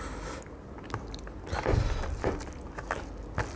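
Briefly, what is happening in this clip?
Close-up eating sounds: fingers mixing and squishing rice with fish curry on a plate while chewing, under a soft run of small moist clicks. A few sharp clicks stand out.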